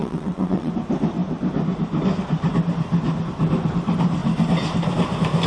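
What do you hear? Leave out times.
C11 steam tank locomotive working steam as it hauls two passenger coaches at low speed, its sound growing louder as it approaches.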